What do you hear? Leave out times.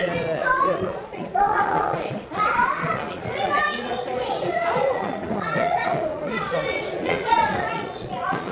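A group of young children talking and calling out over one another as they play, a continuous overlapping chatter of small voices.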